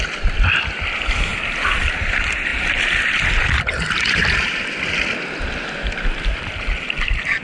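Ocean surf washing around a surfboard at water level, a steady rush of whitewater. About halfway through, water splashes hard over the camera twice in quick succession.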